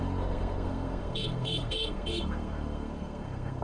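Motorcycle engine running steadily on the move, with a horn beeped four short times in quick succession a little over a second in.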